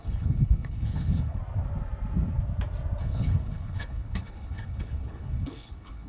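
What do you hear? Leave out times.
Formed sheet-metal trim sliding, scraping and clicking against the metal roof panels as it is pressed and fitted into place by hand.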